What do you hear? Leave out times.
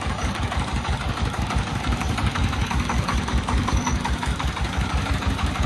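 Homemade three-wheeled công nông truck's small single-cylinder diesel engine running steadily as the brick-loaded truck is driven. Its firing beats come in a rapid, even chug.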